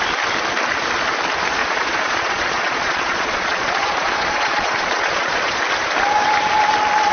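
A crowd applauding with steady, dense clapping that gets a little louder about six seconds in. A couple of long, steady high tones sound over it in the second half.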